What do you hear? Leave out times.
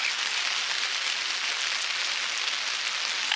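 Steady rain falling on lake water, a continuous hiss, with a handful of short, sharp calls from the swans and ducks on the water standing out.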